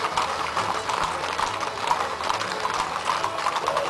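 Hooves of several ridden horses clip-clopping on an asphalt street, with many overlapping steps in a busy, uneven patter.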